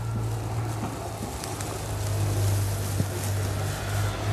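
A motor running steadily with a low, even hum, under faint outdoor wind noise.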